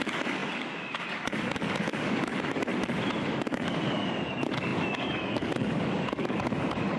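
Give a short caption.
Aerial fireworks in a rapid star mine barrage.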